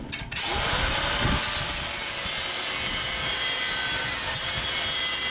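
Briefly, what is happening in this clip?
Angle grinder with a cut-off disc cutting steel box section.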